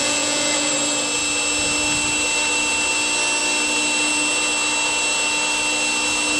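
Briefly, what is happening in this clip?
Blower motor of a homemade roaster running steadily: a constant whirring hum with a fixed high whine.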